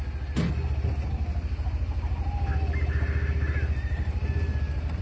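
A nearby engine idling with a steady, low, pulsing rumble. A single sharp knock comes about half a second in, and faint short chicken calls come near the middle.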